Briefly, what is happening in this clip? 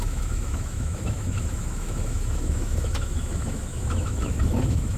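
Safari jeep driving slowly along a rough forest track: a low engine and tyre rumble with scattered knocks and rattles from the vehicle.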